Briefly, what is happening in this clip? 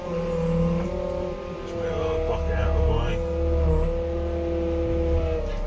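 Merlo 42.7 telehandler heard from inside the cab, its engine and hydrostatic drive running with a steady whine over a low rumble, the pitch dipping and rising again several times as the machine slows and picks up speed.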